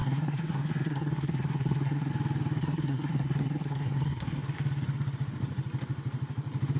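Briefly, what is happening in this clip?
Small motorcycle engine running steadily while riding, with road and wind noise; the engine note eases off briefly a couple of times.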